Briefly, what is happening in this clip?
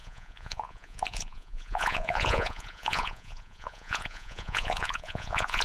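Sea water sloshing and splashing over a camera held at the surface, in loud irregular bursts as small waves wash across it and it dips in and out of the water.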